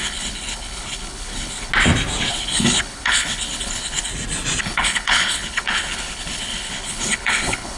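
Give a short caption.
Chalk writing on a chalkboard: irregular, sharp taps and short scrapes as each letter is stroked out, faint against a quiet room.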